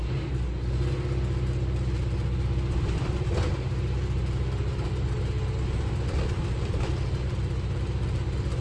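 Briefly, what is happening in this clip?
Cabin sound of an Alexander Dennis Enviro400H hybrid double-decker bus's drivetrain pulling away.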